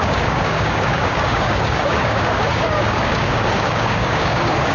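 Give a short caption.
Water of a shallow river riffle running over rocks: a steady, even rushing sound with no breaks.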